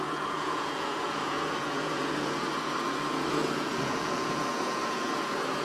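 SwitchBot K10+ Pro mini robot vacuum running on its Standard suction setting: a steady motor and fan hum with a constant low tone and a faint thin whine.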